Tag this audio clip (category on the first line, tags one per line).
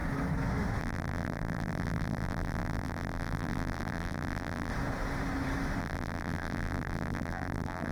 Soundscapes > Nature
alice-holt-forest
data-to-sound
Dendrophone
soundscape